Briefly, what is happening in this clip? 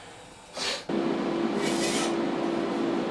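Angle grinder smoothing the edges of stainless steel bars.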